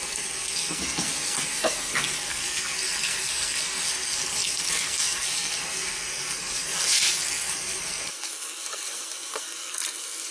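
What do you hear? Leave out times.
Bathroom sink faucet running into the basin while baby clothes are rubbed and rinsed by hand under the stream, with scattered small splashes and clicks.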